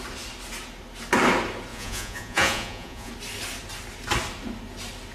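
Three sharp snaps from a martial artist's techniques as he performs the taekwondo pattern Won Hyo. The first, about half a second in, is the loudest; the others come about a second and three seconds later, each fading quickly.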